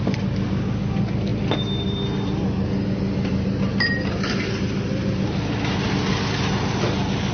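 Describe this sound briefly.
Steady engine drone of heavy scrapyard machinery running, with a few sharp metallic clinks and knocks scattered through it.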